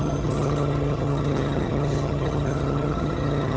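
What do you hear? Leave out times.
Tram running along its track, heard from inside the car: a steady rumble of wheels on the rails, with a faint, steady high whine over it.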